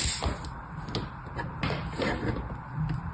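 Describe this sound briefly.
A bar of soap grated on a metal box grater: quick rasping strokes.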